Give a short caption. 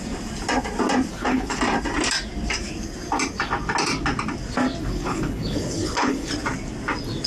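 Irregular metallic clinks, knocks and rattles of a microwave oven's sheet-metal casing and internal parts being handled and pulled apart by hand.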